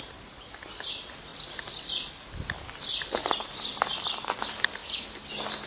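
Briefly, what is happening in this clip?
Young European goldfinches chirping.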